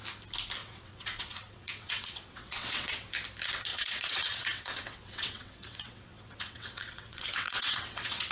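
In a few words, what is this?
foil wrapper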